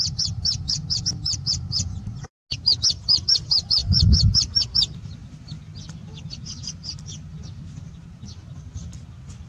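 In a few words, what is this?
chick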